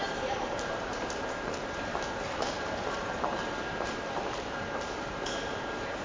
Vienna airport - terminal A
ideling at vienna airport, terminal A, waiting for departure, check-in hall ambience.